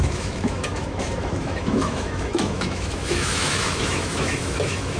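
Metal ladle knocking and scraping in a wok, several sharp clanks, with a short hiss of sizzling about three seconds in as liquid is ladled into the hot pan.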